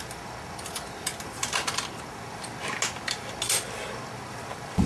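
A dozen or so irregular sharp clicks and taps, like small hard parts being handled. The two loudest come past the middle, and a low thud follows near the end.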